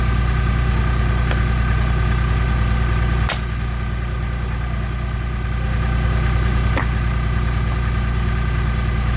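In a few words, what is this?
tractor engine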